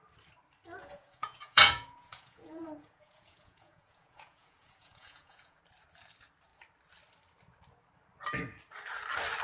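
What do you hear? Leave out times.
Metal ladle clanking and scraping against a steel wok while stirring a crab and vegetable broth, the strokes ringing briefly.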